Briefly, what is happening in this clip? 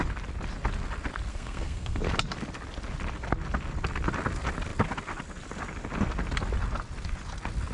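Mountain bike riding down a rough dirt singletrack: a steady low rumble of wind buffeting the microphone, with tyres on dirt and the bike's frame and chain rattling and knocking over the bumps.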